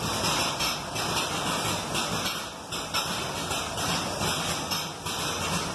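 Air-operated double-diaphragm paint pumps running, their compressed-air exhaust hissing steadily and pulsing about twice a second with each diaphragm stroke.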